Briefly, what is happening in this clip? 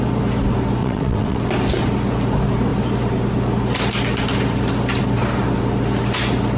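A spoon taps and scrapes against a plastic mixing bowl and a parchment-lined tray as coconut macaron mixture is scooped into small balls. The light clicks are scattered.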